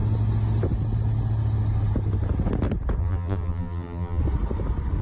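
Loud V8 exhaust of a Chevrolet Caprice convertible donk driving by: a steady low drone for about two seconds, then a rougher, broken rumble with scattered crackles.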